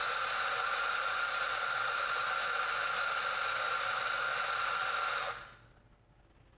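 Espresso machine steam wand blowing steam: a short puff, then a loud steady hiss with a high whistling tone that cuts off about five and a half seconds in.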